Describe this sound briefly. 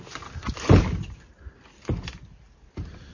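An RV entry door and its screen door being opened and handled.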